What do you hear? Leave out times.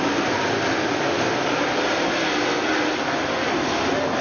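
Dirt late model race cars' V8 engines running at speed around the track in a loud, steady drone.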